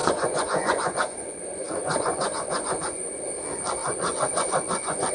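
Kitchen knife chopping ginger into thin strips on a plastic cutting board: quick, even taps of the blade on the board, about five or six a second, in several runs with short pauses between them.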